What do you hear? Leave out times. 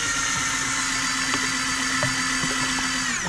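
Daiwa Seapower 800 electric fishing reel's motor winding line in after a bite.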